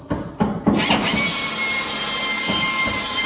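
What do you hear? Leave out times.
Hand-held air drill drilling out spot welds in a car body panel, its whine wavering in pitch under load and running in several bursts with short stops between.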